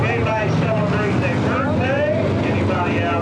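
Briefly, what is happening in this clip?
A pack of dirt-track sport modified race cars' V8 engines running hard around the oval, their pitch rising and falling as they throttle off and on through the turns. Crowd chatter close by is mixed in.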